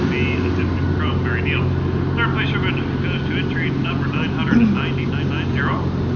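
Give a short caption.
A steady low motor hum runs throughout, with faint, indistinct voices over it.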